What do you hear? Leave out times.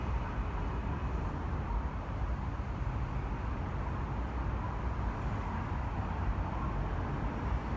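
Steady road traffic noise from dense car traffic on a multi-lane urban expressway: a continuous low rumble of engines and tyres with no single vehicle standing out.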